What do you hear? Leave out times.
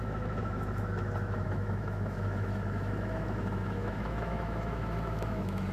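Small crawler bulldozer's diesel engine running steadily under load as the blade pushes soil, with a thin high whine over the engine note.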